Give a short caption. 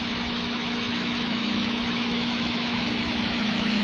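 Steady machinery noise: a constant low hum under an even, broad hiss.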